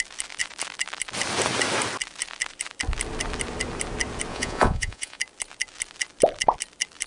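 A mechanical alarm clock ticking steadily, about four ticks a second, with stretches of rustling handling noise. A sharp knock about five seconds in is the loudest sound, and two short pops rising in pitch follow near the end.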